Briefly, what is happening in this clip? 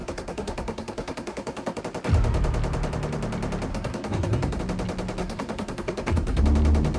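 SAR 762 MT belt-fed machine gun firing 7.62×51 mm NATO rounds in sustained automatic fire, a rapid unbroken stream of shots.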